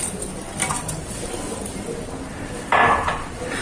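Milk poured faintly into a steel saucepan of brewing tea, then a single sharp clink of a ceramic mug about three seconds in.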